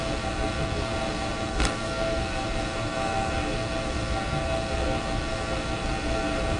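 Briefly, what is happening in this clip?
Steady electrical mains hum, a buzz with many evenly spaced overtones that never changes, on the track of a silent film transfer.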